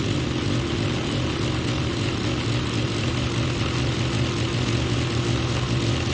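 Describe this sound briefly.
RANEW 130 zigzag embroidery machine running steadily, stitching through hooped fabric: a steady motor hum with rapid needle stitching.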